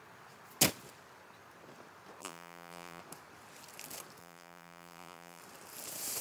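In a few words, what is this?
knock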